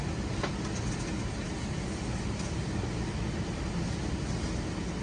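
Steady low rumble of airliner cabin noise from the engines and airflow, with a faint click about two-thirds of a second in.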